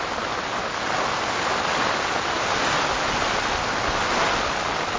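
Heavy rain lashing down on a solo tent's fabric, heard from inside the tent: a steady, dense hiss that swells a little midway.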